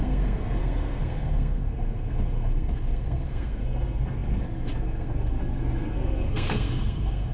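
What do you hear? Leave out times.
Scania Fencer F1 coach on the move, heard from inside near the cab: a steady low engine and road rumble with scattered rattles and clicks, and one sharp knock late on.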